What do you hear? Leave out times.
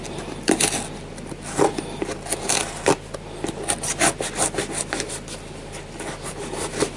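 Hands handling a Nike Air Max 90 sneaker.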